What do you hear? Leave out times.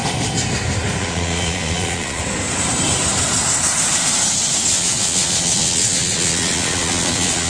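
Loaded flatcars of a freight train rolling past, their steel wheels clacking over the rail joints in a loud, steady run of noise.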